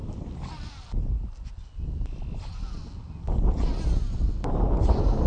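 Wind buffeting the camera's microphone on an open, windy pond bank: a loud low rumble that comes in gusts, briefly about a second in and strongest from about three and a half seconds to near the end. Faint, higher-pitched calls sound under it in the quieter moments.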